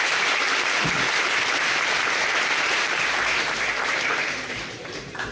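Large audience applauding, the clapping thinning out and dying away over the last couple of seconds.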